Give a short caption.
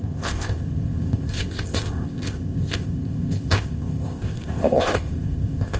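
Cat playing with a small wooden toy on carpet: scattered scratchy clicks and rustles from claws, fur and the toy being pawed and mouthed.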